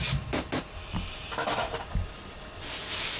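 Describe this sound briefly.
Soft rustling of a cat's fur with scattered small clicks as it squirms on its back on a carpet.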